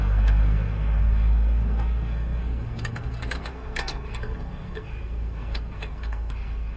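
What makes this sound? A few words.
vehicle engine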